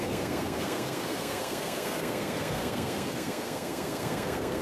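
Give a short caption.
Ocean surf.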